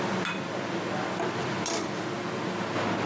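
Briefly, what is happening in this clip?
Kitchen clatter: three short sharp clinks of dishes or utensils.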